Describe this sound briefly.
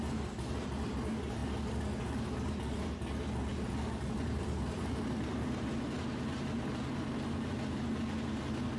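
1970 Plymouth Cuda drag car's 440 big-block V8 running at a steady idle on its first start after a rebuild for a broken connecting rod.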